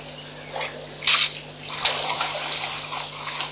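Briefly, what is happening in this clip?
African elephant drinking at a waterhole.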